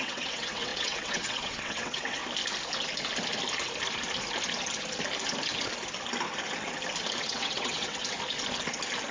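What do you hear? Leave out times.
Steady stream of water pouring from a spout into an indoor turtle pond, splashing on the surface.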